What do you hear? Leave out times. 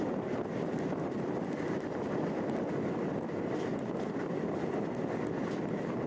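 Train running on the rails: a loud steady rumble with the clickety-clack of wheels over rail joints.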